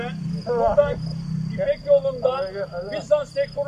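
Crickets chirping steadily in a high, even pulse. Louder people's voices talk over them on and off.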